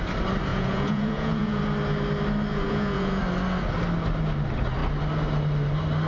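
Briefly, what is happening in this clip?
Ford Cortina engine heard from inside the car under racing load, revving up and falling back again and again as the driver accelerates and lifts through corners.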